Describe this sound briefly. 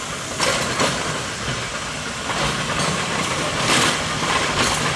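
Manx Electric Railway electric tramcar rolling slowly over station pointwork, its wheels clacking and knocking sharply over the rail joints and crossings.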